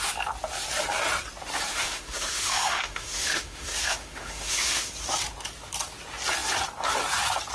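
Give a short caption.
A hand-held plastic berry picker combing through blueberry bushes.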